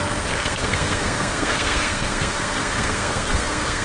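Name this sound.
computer keyboard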